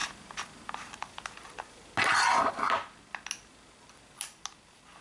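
Clicks and plastic-and-metal handling noises as a 12-gram CO2 capsule is fitted into the grip of an Umarex HDP50 CO2 pistol. About two seconds in there is one louder, rough noisy burst lasting nearly a second.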